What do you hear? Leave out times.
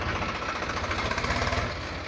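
Swaraj 735 FE tractor's three-cylinder diesel engine running steadily as the tractor drives, a continuous low rumble.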